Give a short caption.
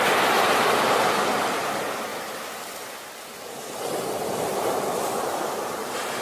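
Ocean surf: waves breaking and foaming up the beach.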